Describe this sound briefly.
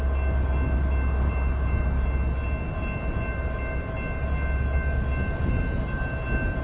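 Railroad crossing warning bell ringing steadily while the gates lift.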